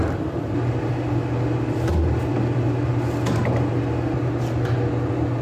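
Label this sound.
machine hum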